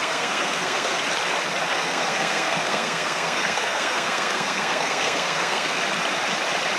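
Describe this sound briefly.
Shallow alpine stream running over a stony bed: a steady, even rush of water.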